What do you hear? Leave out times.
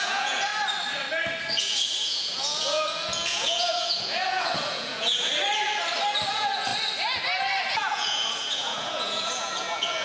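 Basketball game in an indoor sports hall: a basketball bouncing on the court amid the continual voices of players and spectators, echoing in the large hall.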